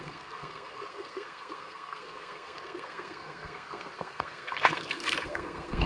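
Shallow rocky stream running: a steady rushing of water. About four and a half seconds in comes a brief splashing, and a low thump follows just before the end.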